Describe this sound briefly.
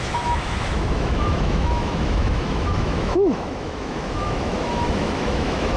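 Steady outdoor rush with wind buffeting the microphone, plus faint short beeps that repeat throughout at two alternating pitches.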